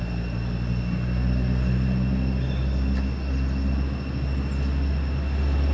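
Low engine rumble with a steady pitch, growing a little louder partway through.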